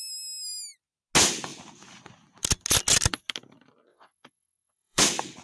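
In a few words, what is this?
rifle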